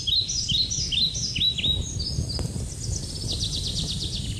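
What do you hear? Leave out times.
A songbird singing a run of quick, down-slurred chirps.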